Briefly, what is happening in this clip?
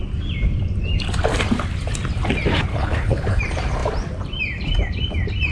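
A songbird singing in repeated bursts of quick, downward-slurred whistled notes, over a steady low rumble with scattered light clicks and knocks.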